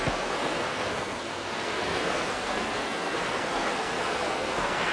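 Steady, even rush of falling water.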